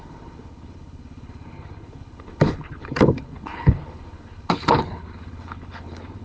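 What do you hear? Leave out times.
Wooden beehive boxes knocking and scraping as the upper box is worked loose and lifted off the hive.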